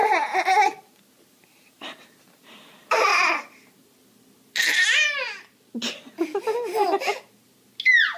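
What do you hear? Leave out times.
Six-month-old baby babbling and laughing in short bursts.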